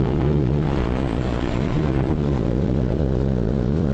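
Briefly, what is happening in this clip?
Kenworth W900 semi-truck's diesel engine running steadily under way on the highway.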